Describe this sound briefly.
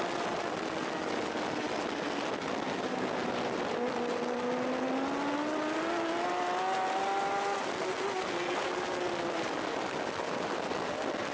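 Racing superbike engine heard from the bike itself at race speed, its pitch climbing hard as it accelerates out of corners and dropping away under braking, several times over. Heavy wind rush on the microphone runs under the engine.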